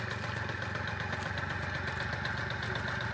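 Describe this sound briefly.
Honda Dio 50cc two-stroke scooter engine running on a Stihl MS 180 chainsaw carburetor that still needs tuning.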